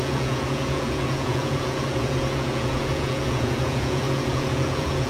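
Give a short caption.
Steady machine hum: a low drone with a faint higher tone over a light hiss, even throughout, with no welding crackle.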